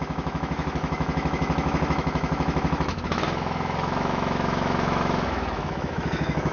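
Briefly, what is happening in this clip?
A Husqvarna LT126 riding mower's Briggs & Stratton engine catches at once on choke and runs steadily.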